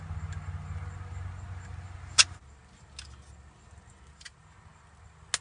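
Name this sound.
vehicle engine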